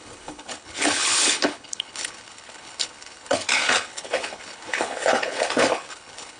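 Hard plastic clicks, knocks and a short scrape as the top lid of a Xiaomi Mi robot vacuum is lifted open and the machine is handled.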